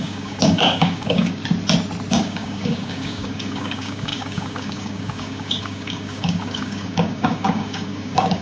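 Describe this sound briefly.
A dog gnawing and crunching on a hard chew bone.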